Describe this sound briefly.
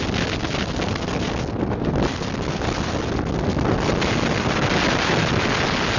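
Strong wind rushing over the microphone of a camcorder held up through the sunroof of a car at highway speed, with road noise underneath.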